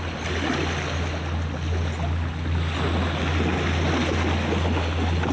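Small waves lapping at a rocky shoreline over a steady low hum, with scattered faint splashes and scrapes while a snook is reeled in and landed. A single sharp click comes near the end.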